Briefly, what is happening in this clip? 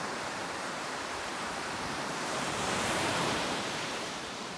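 Small Lake Ontario waves breaking and washing up a sandy beach.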